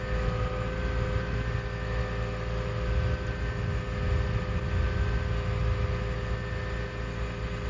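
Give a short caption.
Walking excavator's engine running under digging load: a steady low drone with a hydraulic whine made of several steady tones.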